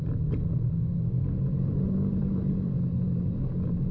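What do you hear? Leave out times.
Side-by-side UTV engine running steadily as it drives a rough dirt trail.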